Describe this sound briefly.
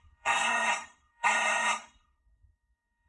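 Simplex fire alarm horns (a 2901-9838 and a 4903-9215) sounding the temporal code-3 evacuation pattern from a Potter PFC-4064 panel in alarm after a pull station is pulled.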